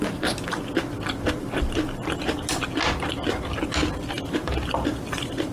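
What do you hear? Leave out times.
Close-miked chewing of a mouthful of kimchi fried rice.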